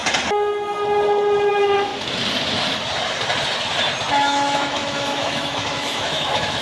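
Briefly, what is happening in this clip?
A passenger express passing at speed behind an electric locomotive: a steady rush and a rapid clickety-clack of coach wheels over the rail joints.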